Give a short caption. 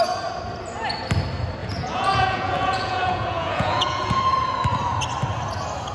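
Live basketball game in a gym: a basketball bouncing on the hardwood court and players' and spectators' voices calling out, with the echo of a large hall.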